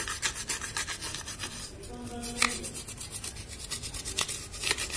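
Toothbrush bristles scrubbing a TV circuit board wet with cleaning chemical: quick, light back-and-forth strokes, several a second, lifting carbon deposits off the board.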